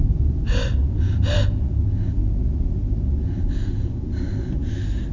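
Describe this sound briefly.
A frightened woman gasping and panting.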